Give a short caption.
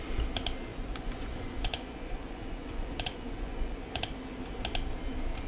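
Clicks of a computer keyboard and mouse, coming irregularly and often in quick pairs, over a low steady hum.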